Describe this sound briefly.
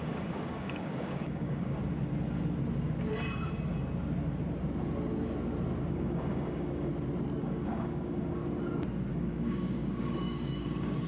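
Electric train car running on the Toyama Chiho Railway line, heard from inside the car: steady motor and wheel rumble.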